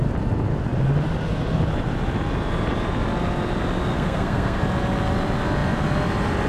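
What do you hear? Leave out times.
2023 Honda CBR650R's inline-four engine, heard from the rider's seat over wind noise.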